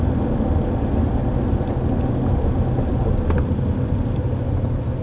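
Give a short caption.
Road and tyre noise inside a moving car's cabin.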